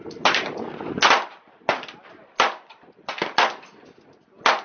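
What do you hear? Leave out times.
Handgun shots at an outdoor range: about a dozen sharp cracks at uneven intervals, some in quick pairs, each trailing off briefly.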